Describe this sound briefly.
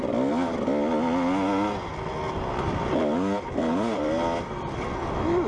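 Kawasaki KDX220 two-stroke single-cylinder dirt bike engine being ridden on a sandy trail, its revs rising and falling over and over with the throttle.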